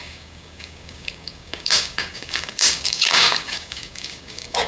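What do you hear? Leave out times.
Hands tearing and crinkling the plastic wrapper of a toy surprise egg and pulling its plastic shell apart.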